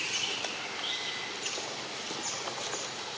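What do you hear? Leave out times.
Outdoor woodland ambience.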